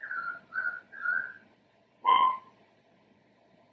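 Animal calls: three short whistle-like notes in quick succession, each falling slightly in pitch, then one louder, fuller call a little after two seconds in.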